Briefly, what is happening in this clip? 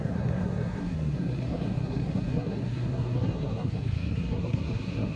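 Motorcycle engine running on the move, its pitch rising and falling with the throttle, over steady road and wind noise.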